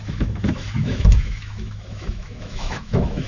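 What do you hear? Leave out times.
Steady low hum of a small sea-fishing boat.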